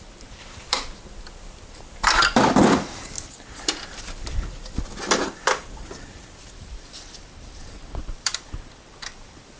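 Irregular clicks, clinks and rustles of hand tools and metal hardware being handled in a car's engine bay. The loudest is a scraping rustle about two and a half seconds in, with a few sharper clicks after it.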